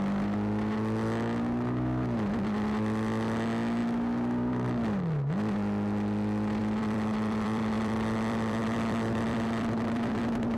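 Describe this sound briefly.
BMW G 310 GS's single-cylinder engine under acceleration, its pitch rising.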